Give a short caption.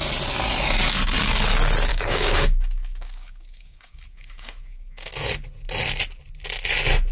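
Hook-and-loop (Velcro) fabric pieces being peeled off a Velcro board, ripping in several long pulls separated by short quiet gaps.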